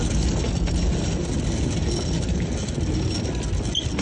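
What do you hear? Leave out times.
Metal-framed mobility aid rolling over a smooth tiled shop floor.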